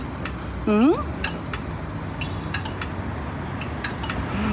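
Street background with a steady low traffic rumble and scattered light clicks and clinks, and one short rising-then-falling voice sound about a second in.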